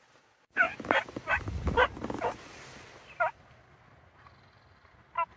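Wild turkey gobbling: a rattling run of quick falling notes about half a second in, then a single call, and several shorter calls near the end.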